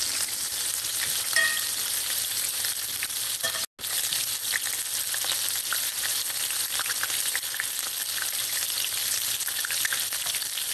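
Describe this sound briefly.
Battered onion rings deep-frying in very hot grease in a cast-iron pot: a steady hissing sizzle full of fine crackles as a metal slotted spoon stirs and turns them.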